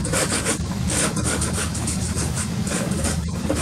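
Soft pastel stick scratching across black pastel paper in short back-and-forth strokes: a faint, dry hiss, about three strokes a second.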